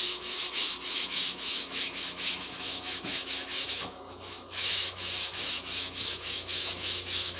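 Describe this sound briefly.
Hand sanding: a sanding pad rubbed back and forth in quick, even strokes along a long rounded beam, a steady scratchy hiss broken by a few short pauses.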